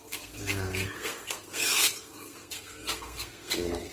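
Hands loosening the threaded locks and sliding out the sections of a telescopic landing-net handle: rubbing and a few light clicks, with a short rasping slide about two seconds in.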